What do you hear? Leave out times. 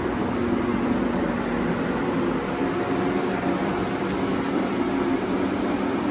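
Steady mechanical hum, a constant drone with a few low steady tones over an even rushing noise, like a motor or ventilation running.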